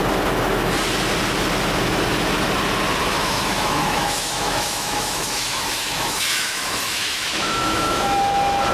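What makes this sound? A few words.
engine room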